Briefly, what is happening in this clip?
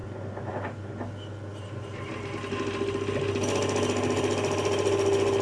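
Lathe running with a parting tool cutting into spinning brass bar to part off an eccentric: a steady motor hum under the rattling chatter of the cut.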